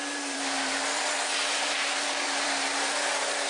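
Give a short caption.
Miele Silverstar S280i canister vacuum cleaner running on its 1200 W motor, a steady motor hum over rushing air as the floor nozzle works a flat-woven rug.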